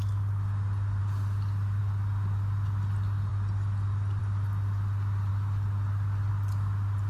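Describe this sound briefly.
Chewing, and the soft squish of rice and curry being mixed by hand on a plate, heard as scattered small clicks, over a steady low hum.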